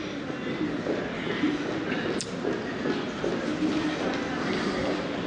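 Steady showroom background noise, a rumbling hiss with a faint murmur of distant voices, and a single sharp click a little under two and a half seconds in.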